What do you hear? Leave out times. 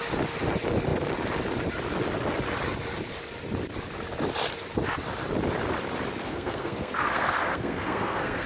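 Wind rushing over the microphone of a camera carried by a skier moving downhill, mixed with the scrape and hiss of skis on packed snow.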